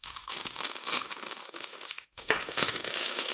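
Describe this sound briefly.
Tape-wrapped cardboard parcel being torn open and crumpled by hand: irregular bursts of ripping and crinkling of plastic packing tape and cardboard, with short pauses between them.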